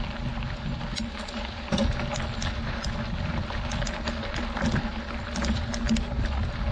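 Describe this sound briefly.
Mountain bike rolling over a gravel dirt road, with a steady low rumble of wind and tyre noise on the microphone and frequent sharp clicks and rattles from the bike over the stones.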